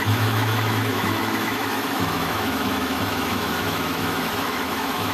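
Small rice milling machine running: a steady motor hum under the dense rattle of paddy grain pouring onto its shaking sieve.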